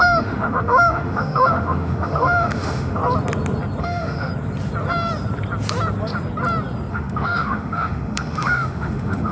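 A flock of geese honking, many short calls at slightly different pitches overlapping and repeating throughout.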